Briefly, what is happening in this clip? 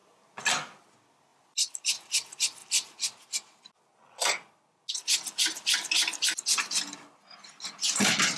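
Small tin-toy metal parts clicking, tapping and rattling as they are handled on a workbench.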